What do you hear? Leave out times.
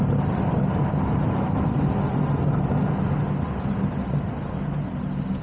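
Car driving on an open road.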